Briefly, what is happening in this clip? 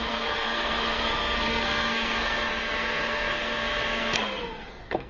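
Handheld electric heat gun running with a steady fan whine and rush of hot air, shrinking heat-shrink tubing over a soldered wire joint.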